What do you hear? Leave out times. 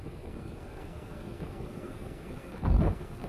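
Steady motorcycle riding noise on the open road: wind rushing over the microphone above the running engine, with a faint steady whine.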